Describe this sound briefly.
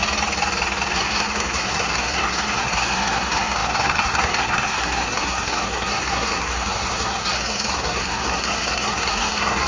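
An engine idling steadily, a constant low hum that holds the same pitch and level.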